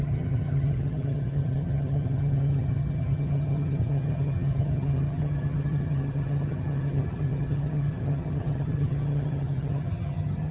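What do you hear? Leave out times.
Outboard motor running steadily at cruising speed, pushing a small boat along.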